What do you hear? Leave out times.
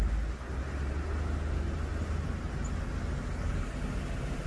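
Road noise of a car driving slowly, heard from inside.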